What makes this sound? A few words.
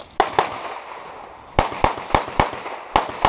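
handgun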